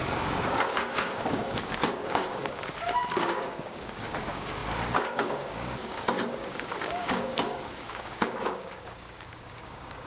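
Big stones clattering and knocking as they tumble and settle, an irregular run of sharp impacts, with a truck engine running underneath at the start and coming back near the end.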